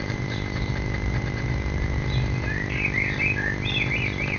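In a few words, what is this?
bird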